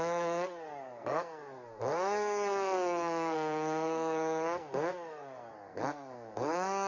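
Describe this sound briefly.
Ported Husqvarna 266XP two-stroke chainsaw with a 28-inch bar and a 'baby C' filed chain, bucking a log. It makes four long full-throttle runs through the wood, dropping to idle and blipping the throttle between them.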